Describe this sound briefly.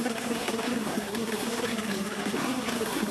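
Airport moving walkway running.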